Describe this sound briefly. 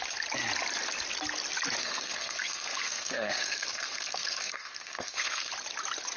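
Shallow runoff stream trickling while rocks are pried out of its bed with a metal tool, giving scattered sharp clicks and knocks of stone.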